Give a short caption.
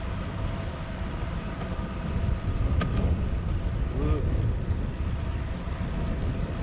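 Steady rumbling wind noise on a camera microphone carried on a moving road bicycle.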